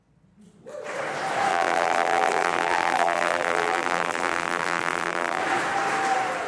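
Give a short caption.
The final chord of an a cappella choir dies away, and after a brief silence the audience bursts into applause.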